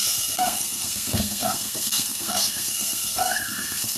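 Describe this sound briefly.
Shredded cabbage, carrot and onion sizzling steadily in a frying pan while a spatula stirs them, scraping and tapping against the pan at irregular moments.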